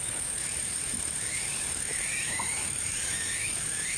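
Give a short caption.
Insects trilling in a steady high-pitched whine.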